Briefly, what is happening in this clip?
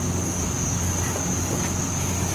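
Steady high-pitched trilling of insects in the background.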